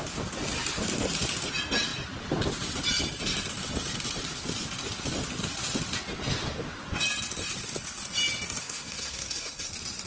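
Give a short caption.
Stick (electric arc) welding on a steel wheel rim: the arc crackles steadily.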